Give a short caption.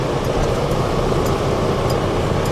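Chevrolet Colorado ZR2 Bison pickup's engine running steadily.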